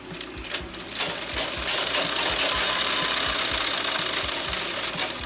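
Sewing machine stitching a seam through cotton fabric, its needle strokes ticking in a steady rhythm. It speeds up and gets louder about a second in, then slows near the end.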